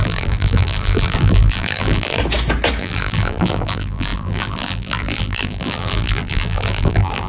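Irregular light clicks and taps over a low steady hum.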